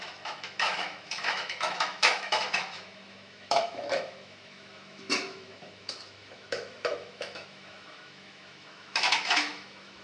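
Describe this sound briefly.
Kitchenware being handled on a countertop: a steel saucepan, a plate and a ceramic mug set down and moved, giving scattered clinks, knocks and scrapes in a few clusters, over a faint steady hum.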